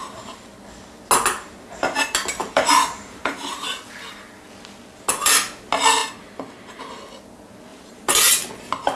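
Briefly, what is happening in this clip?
Kitchen knife chopping ham on a wooden cutting board in four short bursts of quick strokes. The blade also scrapes the chopped pieces off the board into a metal bowl.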